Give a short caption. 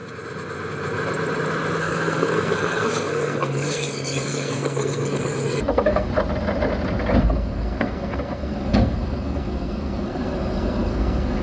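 Heavy construction machinery working, the diesel engines of dump trucks and a loader, with squealing.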